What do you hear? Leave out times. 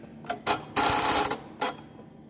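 Juki LK-1903 computer-controlled button sewing machine's feed mechanism clicking as the button clamp shifts between needle positions.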